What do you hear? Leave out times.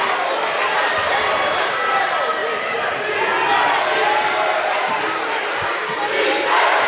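Gym sound during a high school basketball game: a basketball being dribbled on the hardwood floor over a steady murmur of spectators' chatter.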